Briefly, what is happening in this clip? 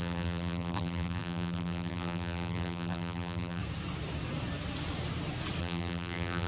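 Steady high-pitched drone of an insect chorus over a low rumble.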